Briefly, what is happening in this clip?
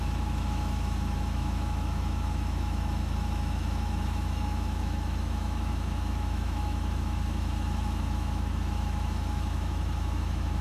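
Great Dane Chariot stand-on mower's engine running steadily, heard close from on board, with a thin steady whine over a low rumble.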